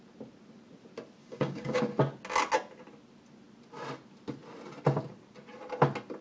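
Hand prying at the sheet-metal case of a Delco car radio, trying to pop its end cover off: faint scraping and rubbing with a few small metal clicks, busiest about one and a half to two and a half seconds in.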